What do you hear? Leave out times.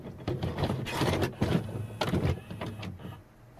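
Irregular computer-keyboard typing clicks over a faint hiss.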